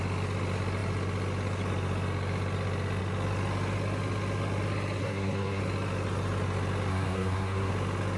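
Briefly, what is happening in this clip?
Farm tractor's diesel engine running at a steady speed, heard from the driver's seat as the tractor drives across a field.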